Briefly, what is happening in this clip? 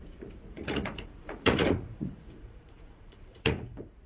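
Irregular metal clanks, knocks and rattles as the hinged side panel and latches of a 1993 Iveco Turbo Daily's dropside load bed are handled.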